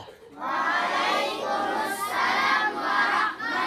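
A group of children's voices calling out together, many voices at once in loud, overlapping phrases, starting about half a second in.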